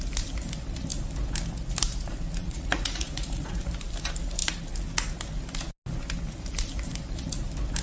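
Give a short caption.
Firewood burning in a brick fireplace, crackling and popping with frequent sharp snaps, a few louder pops standing out, over a low steady rumble.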